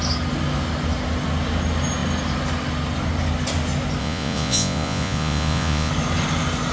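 A steady low mechanical hum, with two brief clicks about three and a half and four and a half seconds in.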